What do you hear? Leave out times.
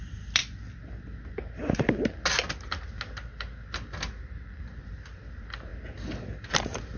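Sharp clicks and small knocks of hands handling a metal Raspberry Pi case and plugging in its cables, loudest in short clusters, over a steady low hum.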